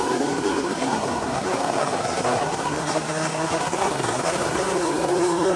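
A motor vehicle engine running, its pitch holding and then shifting slowly up or down a few times.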